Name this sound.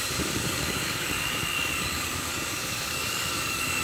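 power tool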